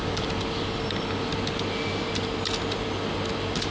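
Scattered computer keyboard keystrokes, a few isolated clicks with the sharpest about two and a half seconds in, over a steady background hiss and low hum.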